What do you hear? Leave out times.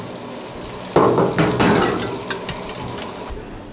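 Water running steadily into a cafeteria dish-return sink while a bowl and tray are handled.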